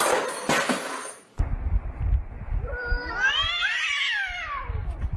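A sharp clatter in the first second and a half as a toy RC helicopter and a box are knocked off a desk. Then, over a low rumble, a cat yowls in a long caterwaul that rises and falls in pitch, with a steadier yowl near the end, as two cats square off to fight.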